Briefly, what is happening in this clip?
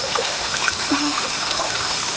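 Small LED pond fountain spraying jets of water that fall back onto the pond surface in a steady splashing patter.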